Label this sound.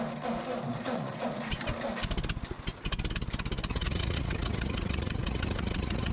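tractor engine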